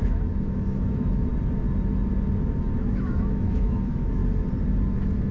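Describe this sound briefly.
Steady low rumble of an Airbus A321neo's jet engines and the airframe rolling on the ground, heard from inside the cabin over the wing, with a constant hum and no change in level.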